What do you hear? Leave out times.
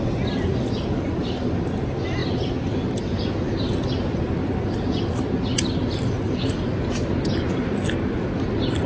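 A man eating a chicken gyro.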